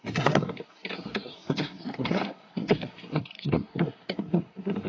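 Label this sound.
kayak hull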